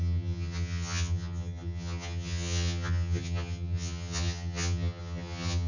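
Clear sticky tape on a Bernese mountain dog's paw crinkling and peeling in short, irregular crackles as it is pressed on and mouthed at. A low steady hum runs underneath.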